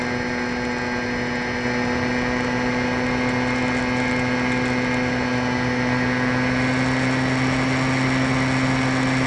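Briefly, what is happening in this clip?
Electric motor and propeller of a radio-controlled model airplane, heard close up from on board: a steady whine over a rush of air.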